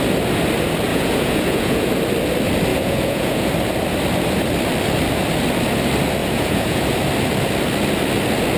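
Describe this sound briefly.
De Havilland Tiger Moth biplane in flight: its inverted four-cylinder engine and propeller run steadily, heard from out on the wing under a heavy rush of wind.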